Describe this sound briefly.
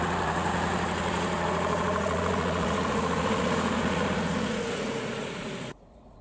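Leyland National Mk2 single-deck bus's diesel engine running as the bus drives, mixed with passing car traffic.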